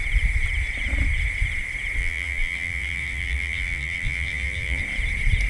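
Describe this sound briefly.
Night chorus of crickets.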